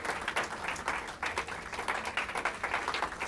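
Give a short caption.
Audience of diners applauding a speech, many hands clapping steadily with no break.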